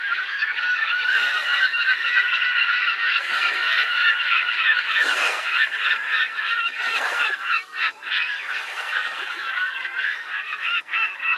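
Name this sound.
bird flock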